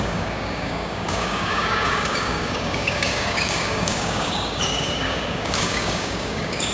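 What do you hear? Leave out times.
Badminton play in a large, echoing hall: sharp cracks of rackets hitting a shuttlecock at irregular intervals, with brief shoe squeaks on the court floor and background voices of players.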